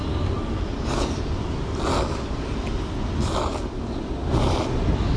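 A person slurping instant curry ramen noodles from a cup, four short slurps about a second apart, over a steady low rumble.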